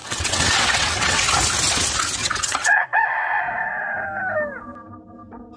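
A dense rustling, rattling noise for about three seconds that cuts off sharply, then a rooster crowing once: a long call that drops in pitch at its end, followed by a few short fainter notes.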